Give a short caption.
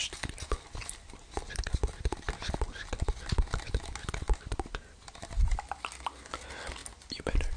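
Fingers tapping, scratching and handling a camera lens held right up to a microphone: quick irregular clicks and soft knocks, in louder bursts now and then, with breathy whispered mouth sounds.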